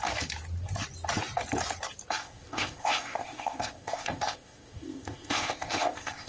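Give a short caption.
Hands squeezing and mixing pancake batter in a plastic bowl: faint, irregular wet squelches and clicks.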